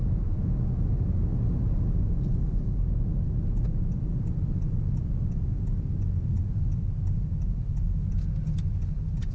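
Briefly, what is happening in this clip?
Inside a Honda Clarity accelerating hard from a standstill in EV mode.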